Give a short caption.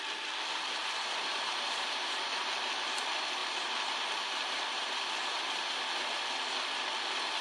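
Metal lathe running while the turning tool takes a light cut along a long, slender valve pin held in a collet chuck and supported by the tailstock centre.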